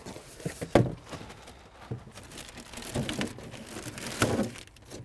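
Packaging being handled inside a wooden crate: plastic wrapping rustling and crinkling, with a few sharp knocks, the loudest about a second in.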